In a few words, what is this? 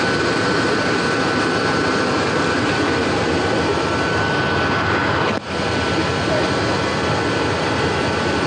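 cabin air conditioning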